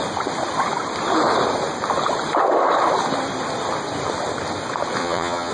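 Water splashing as swimmers move about in a pond, with one sudden louder splash near the middle.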